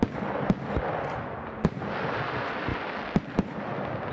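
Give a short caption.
Aerial firework display: shells launching and bursting in quick succession, many sharp bangs over a continuous rushing hiss that swells and fades.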